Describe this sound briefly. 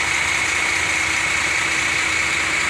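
Concrete mixer trucks' diesel engines idling, a steady low rumble with a constant faint whine over it.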